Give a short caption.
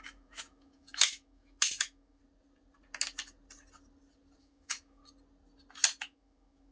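Hand assembly of 3D-printed plastic parts: faint small ticks while a screwdriver turns a screw into the printed part.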